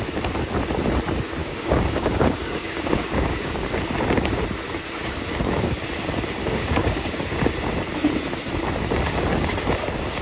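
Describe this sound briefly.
Wind buffeting the microphone out of the window of a moving passenger train, over the steady rumble of the train running on the rails.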